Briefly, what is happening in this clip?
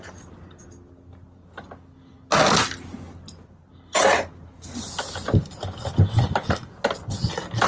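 Gritty bonsai potting soil crunching and scraping in short, scattered bursts as it is poked and pressed down into the pot, with quiet gaps between.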